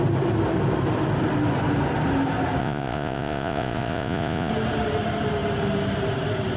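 A Tokyo Metro Hanzomon Line subway train braking into the station: a steady wheel and running rumble, with an electric motor whine that glides down in pitch as the train slows. It grows slightly quieter toward the end.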